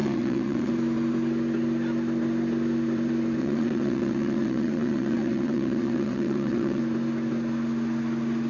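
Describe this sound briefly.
Fire truck engine running at a steady speed, a loud unchanging low hum.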